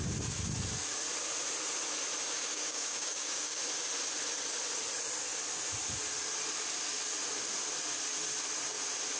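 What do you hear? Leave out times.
Taiff Tourmaline Íon Cerâmica 2000-watt hair dryer blowing steadily while drying hair over a round brush.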